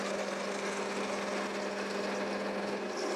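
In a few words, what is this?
bandsaw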